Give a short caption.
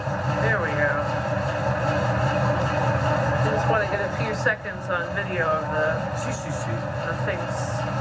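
Modern marble saw running steadily as it cuts a marble block into slabs, water running over the cut; an even machine hum. Faint voices are heard in the background.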